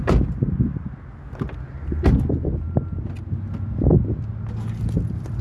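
Low, steady rumble of road traffic and wind on the microphone, broken by three loud thumps: near the start, about two seconds in, and about four seconds in.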